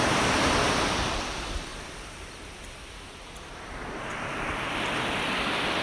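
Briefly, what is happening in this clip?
Small sea waves breaking and washing up the beach, in two surges that each swell and fade.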